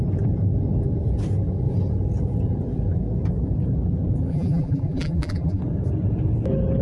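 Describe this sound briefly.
Perodua car heard from inside the cabin while driving: a steady low engine and road rumble.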